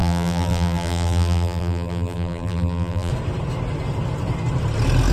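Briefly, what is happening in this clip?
Diesel engine of a Kartar Crop Cruiser combine harvester running as the machine drives slowly past, its engine note shifting a few times.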